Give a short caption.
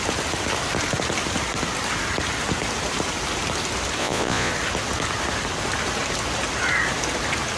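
Steady rain falling.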